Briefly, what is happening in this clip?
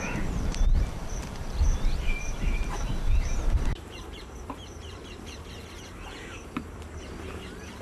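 Insects chirping in a steady, evenly repeating high-pitched pulse, with a few bird chirps.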